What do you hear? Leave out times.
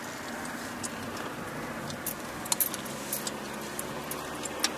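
Vehicle interior while driving: steady engine hum and road noise.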